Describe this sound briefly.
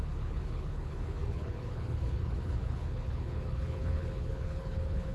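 Cabin noise of a Scania K320UB hybrid city bus under way.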